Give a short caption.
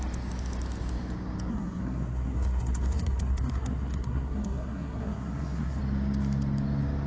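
Motor vehicle traffic with an engine running low and steady.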